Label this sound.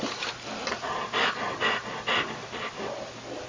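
dog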